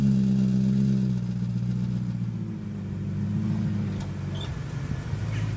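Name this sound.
car exhaust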